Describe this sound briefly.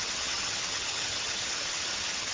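Compressed air hissing steadily out of a home-built airbrush compressor's air tank, slowly getting quieter as the tank pressure falls. The tank is being bled down so that the pressure switch will restart the compressor.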